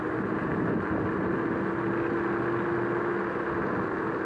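A scooter riding along a paved street: steady wind and road noise with a single motor whine that rises slightly in pitch over the first four seconds, then fades.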